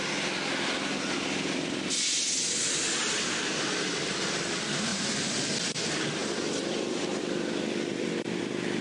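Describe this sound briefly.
Heavy vehicle engine idling close by with highway traffic noise.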